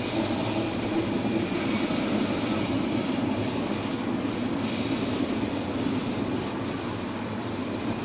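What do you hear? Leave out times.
Very long metre-gauge train of coupled Rhaetian Railway Capricorn electric multiple units rolling steadily past: continuous wheel and rail noise with a faint, steady high squeal from the wheels.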